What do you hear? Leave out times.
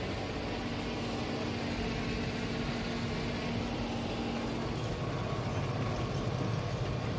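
John Deere 7530 tractor's six-cylinder diesel engine running steadily under load while pulling a reversible plough, heard from inside the cab.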